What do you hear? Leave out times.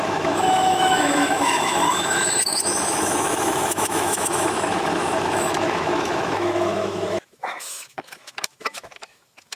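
Metal lathe running while a twist drill is fed into a spinning brass workpiece in a four-jaw chuck: a steady machine hum with high squeals from the cut now and then.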